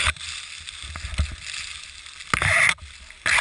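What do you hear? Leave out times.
A paraglider crashing down through snow-laden conifer branches.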